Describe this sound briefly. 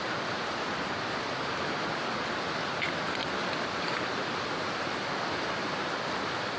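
Steady rushing of flowing water, like a stream, running evenly throughout.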